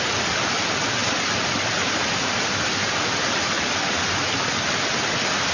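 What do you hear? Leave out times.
Shallow rocky stream running over stones, a steady rushing of water.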